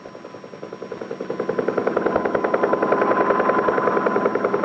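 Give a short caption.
Helicopter engine and rotor running.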